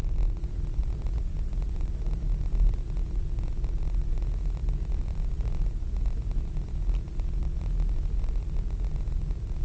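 Steady low rumble of a moving car's road and engine noise, heard from inside the vehicle, with a faint steady hum above it.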